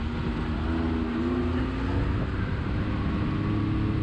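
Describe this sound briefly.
Can-Am Maverick X3 XRC Turbo's turbocharged three-cylinder engine driving over sand dunes, its revs rising and falling repeatedly with the throttle.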